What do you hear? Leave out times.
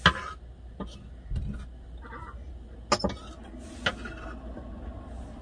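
Kitchen utensils and dishes clinking and knocking a few times.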